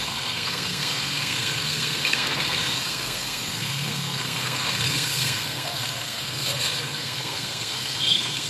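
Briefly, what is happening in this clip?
Mutton liver curry sizzling in its masala in an aluminium karahi, being cooked down to dry off the gravy. A wooden spatula stirs and now and then scrapes the pan.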